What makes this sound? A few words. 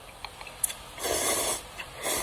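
slurping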